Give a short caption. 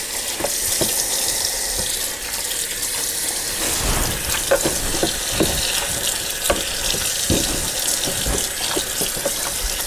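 Water running from a kitchen faucet's pull-down sprayer onto salad greens in a salad spinner basket in a stainless steel sink, with occasional knocks as the bowl and leaves are handled.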